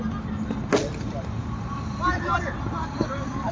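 A cricket bat strikes the ball once, a single sharp crack about half a second in, followed by faint voices of players calling out.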